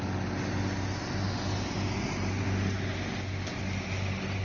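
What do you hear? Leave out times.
Large farm tractor diesel engines running hard, led by a John Deere 7800 pulling a heavy cultivator, with a steady deep engine note.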